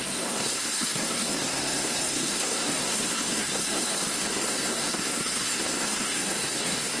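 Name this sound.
circular saw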